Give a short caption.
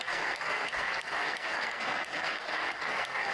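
Sustained applause: many hands clapping in a dense, steady patter.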